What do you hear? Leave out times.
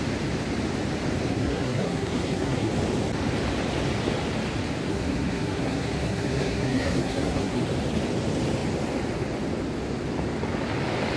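Ocean surf breaking on a cobble beach.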